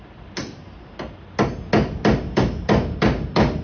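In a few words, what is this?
hammer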